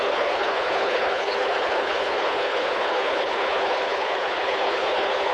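Timberjack 618 tracked feller buncher's diesel engine running with a steady drone.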